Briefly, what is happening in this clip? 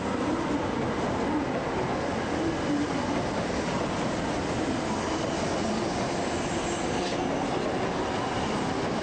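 A Shinkansen bullet train rolling slowly past on the tracks: a steady, even rumble and hiss of wheels on rail, with a few faint clicks from the wheels.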